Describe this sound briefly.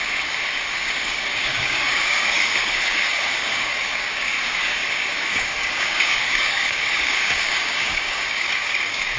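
River rapids rushing and splashing around a kayak as it is paddled downstream through white water.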